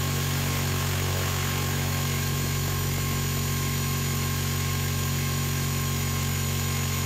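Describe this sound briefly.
Radio-controlled helicopter's motor and rotors running at a steady speed, close and loud to its onboard camera: a constant whine and buzz with no change in pitch.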